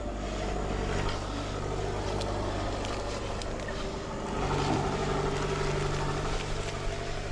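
Mountain bike coasting down a rough grassy slope: a steady low mechanical hum from the moving bike, with light clicks and rattles over bumps and a change in the hum about four and a half seconds in.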